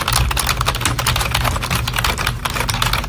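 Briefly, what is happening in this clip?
Fast, continuous keyboard typing: a dense, unbroken clatter of key clicks at a steady pace, over a steady low hum.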